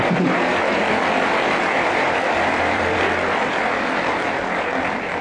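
Theatre audience applauding after a stand-up punchline, a steady wash of clapping that fades toward the end.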